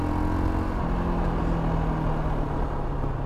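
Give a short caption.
KTM 525 XC quad's single-cylinder four-stroke engine running under way at a steady cruising pace.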